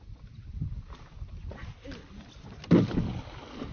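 A cast net thrown from the bow of a boat lands on the water with one loud splash about three seconds in, over a low rumble of wind on the microphone.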